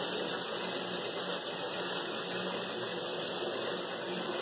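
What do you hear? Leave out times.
Water running steadily from a bathtub tap, a constant rushing noise.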